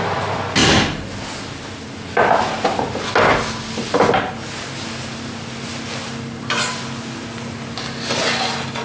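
An oven door is shut with a sharp bang about half a second in, and the steady oven sound stops with it. A metal baking tray is set down on the hob with a few clanks, and near the end there are faint scrapes as a knife lifts scones off the tray.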